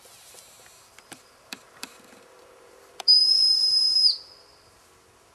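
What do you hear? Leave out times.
A handler's gundog whistle blown to a working Labrador retriever.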